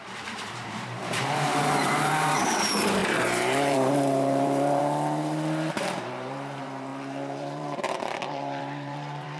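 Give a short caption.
Rally cars racing past one after another on a gravel stage, three passes with abrupt cuts between them. Each engine revs hard and drops in pitch through gear changes over a hiss of tyres on loose gravel.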